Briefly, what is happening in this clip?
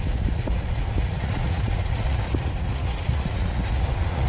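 Steady road and engine noise of a car driving along a highway, heard from inside the cabin, mostly low in pitch.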